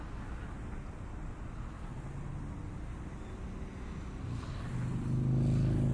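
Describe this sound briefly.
City traffic: steady road and engine noise of cars driving by.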